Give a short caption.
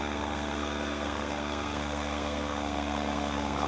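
Airboat engine and air propeller running steadily under way, a loud continuous drone.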